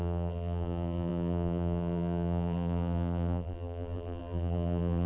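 Motorcycle engine running under way on a winding road; its note dips briefly about three seconds in, as the throttle eases, then pulls steadily again.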